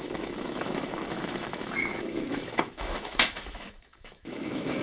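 Wheeled suitcases rolling, their wheels rattling steadily over the ground. A few sharp knocks come a little past halfway as a case is handled, then the rolling briefly drops out and starts again.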